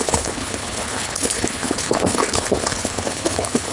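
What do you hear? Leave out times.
Small wood fire in a Fire Box stove crackling and popping irregularly as fat wood catches and a Swedish fire torch starts to burn.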